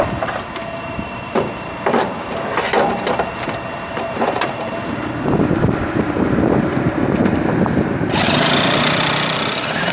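Sharp metallic clicks and clanks as the drone's airframe is fitted and latched onto its launcher rail. A steady hiss comes in about two-thirds through, and near the end a small engine runs up in pitch and settles to a steady drone.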